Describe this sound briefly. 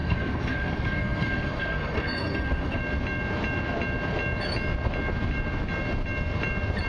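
CN mixed freight train rolling past: hopper cars, a boxcar and tank cars rumbling and clattering over the rail joints. A level-crossing bell rings steadily over the rumble.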